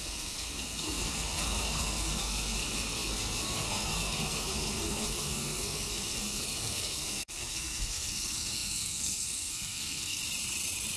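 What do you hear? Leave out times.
Battery-powered TOMY Plarail toy steam trains running on plastic track: a steady rushing whir of the small motor and wheels on the track. The sound shifts abruptly a few times between shots.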